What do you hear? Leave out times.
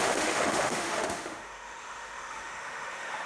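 Live-steam model of a C38 Pacific locomotive running on garden-railway track, its wheels and steam exhaust making a rushing, clattering running sound.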